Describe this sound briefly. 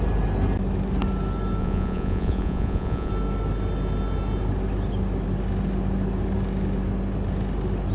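Express passenger train running on the rails, heard from on board: a steady rumble with sharp clicks and knocks from the wheels and coach.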